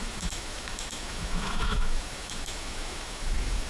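Computer mouse button clicks: several light clicks, two of them in quick pairs, over a faint steady low hum.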